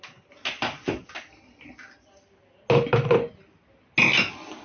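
A stick blender being handled against hard plastic jugs: a few short, sharp knocks and clatters in three small clusters, the loudest about three seconds in.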